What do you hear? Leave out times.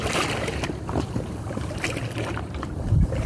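Plastic paddles of an inflatable boat dipping and splashing in lake water in irregular strokes, over a steady low rumble of wind on the microphone.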